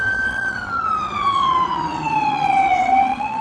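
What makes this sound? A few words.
siren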